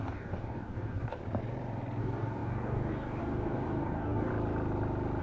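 Suzuki GS150 motorcycle's single-cylinder four-stroke engine running as the bike rides up a hill road. Its pitch rises steadily through the second half.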